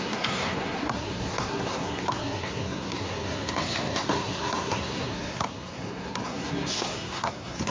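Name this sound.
handball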